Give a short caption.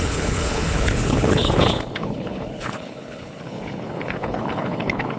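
Motorbike riding along a road, engine running under heavy wind rush.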